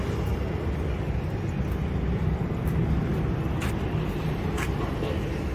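Steady low rumble of airport apron noise from aircraft and ground equipment, with two brief clicks around the middle.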